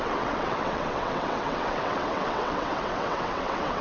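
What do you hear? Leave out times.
Small waves breaking and washing in over a flat, shallow sandy shore: a steady surf hiss.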